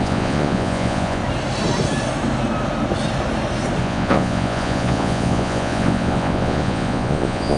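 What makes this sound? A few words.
excavator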